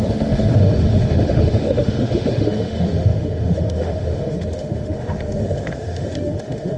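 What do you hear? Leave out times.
Underwater bubbling and gurgling from a scuba diver's breathing at a safety stop, heard muffled through the camera housing.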